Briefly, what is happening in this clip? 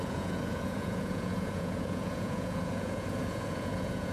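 Kubota DC-93 combine harvester's diesel engine running steadily at a constant pitch as the machine travels along on its tracks.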